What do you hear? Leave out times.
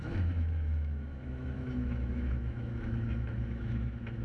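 Joyner 1100 Sandviper sand rail's engine running hard as it drives across sand dunes.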